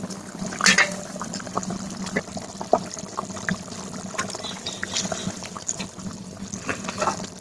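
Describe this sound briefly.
Cut bottle gourd pieces being washed by hand in a metal bowl of water, heard as scattered splashes and clunks.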